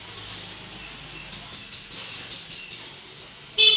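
Steady background traffic noise, then a short, loud vehicle horn beep near the end.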